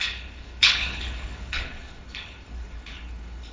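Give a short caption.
A Goffin's cockatoo's beak working at its metal cage top, making irregular clicks and scratchy scrapes.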